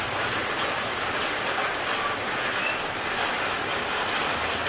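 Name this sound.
street traffic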